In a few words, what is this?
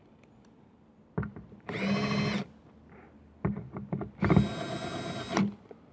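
cordless drill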